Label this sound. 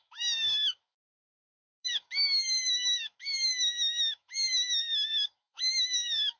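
animal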